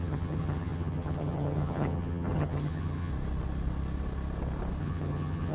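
Motorcycle engine running steadily at cruising speed, a constant low hum with a steady rush of road and air noise over it.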